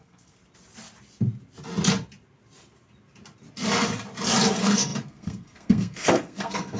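Wooden speaker cabinets being handled and set down on a concrete floor: a few knocks early, a long scraping of wood about halfway through, then several thuds and knocks.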